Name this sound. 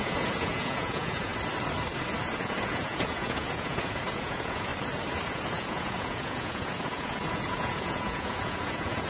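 engine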